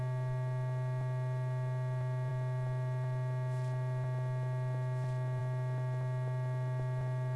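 Steady low electrical hum with a stack of even overtones, the background hum of an old film soundtrack, with a few faint ticks.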